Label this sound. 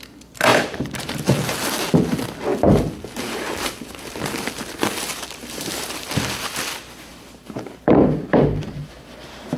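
plastic wrap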